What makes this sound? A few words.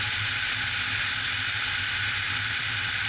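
airplane engine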